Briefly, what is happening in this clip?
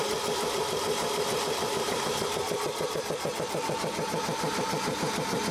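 Homemade belt-driven piston air compressor running steadily, its pump driven through V-belts and reduction pulleys by a 500 W electric motor, with an even, rapid chugging as it charges its air tank.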